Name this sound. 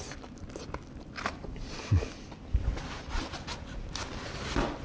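eating sandwich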